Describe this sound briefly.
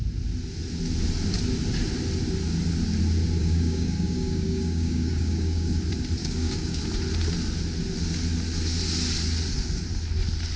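Wind buffeting a handheld action camera's microphone, over a low rumble of skis running on snow during a downhill run.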